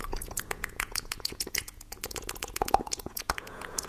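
Rapid, wet mouth and tongue clicks made right up against a microphone, a dense stream of sharp pops that thins out near the end.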